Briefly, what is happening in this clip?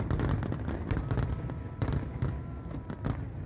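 Aerial fireworks display: rapid, overlapping bangs of exploding shells over a continuous low rumble, with no pause.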